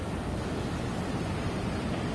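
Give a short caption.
Water rushing through the dam gate past a wrecked barge.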